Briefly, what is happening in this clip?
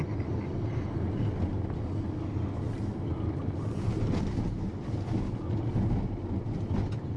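Steady rumble of road and engine noise in a moving car, heard from inside the cabin.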